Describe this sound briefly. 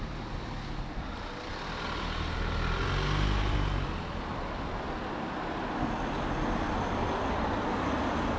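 Road traffic.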